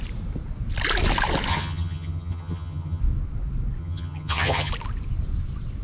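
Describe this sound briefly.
Water splashing in four short bursts.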